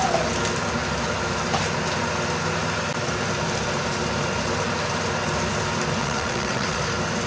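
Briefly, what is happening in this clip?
A steady low hum with a faint hiss, unchanged throughout.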